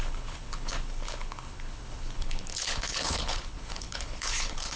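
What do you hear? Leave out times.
Foil wrappers of 2018 Upper Deck Goodwin Champions card packs and the box's plastic wrap crinkling and rustling as the hobby box is cut open and its packs are pulled out and squared into stacks. Scattered rustles come first.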